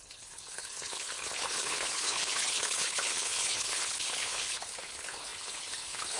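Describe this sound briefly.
Whole fish going into hot oil in a wok.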